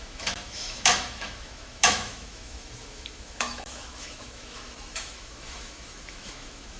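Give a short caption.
Cookware clatter: a spoon scraping and tapping against a frying pan.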